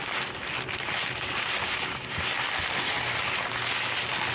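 Brown paper crinkling and rustling in irregular bursts as it is folded and wrapped around a pistol barrel by hand.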